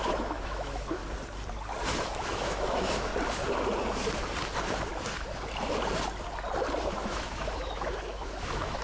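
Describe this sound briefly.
Shallow stream water running and rippling around a wading angler's legs, with wind rumbling on the microphone.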